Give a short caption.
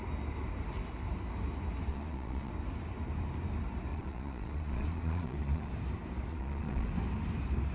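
A rail vehicle running steadily: a low rumble with a faint, steady high whine over it.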